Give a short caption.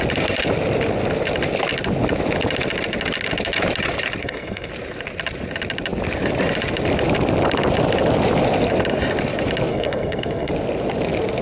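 Fuji Thrill LTX mountain bike descending a dirt singletrack at speed.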